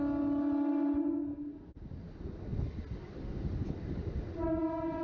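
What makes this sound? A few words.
train horn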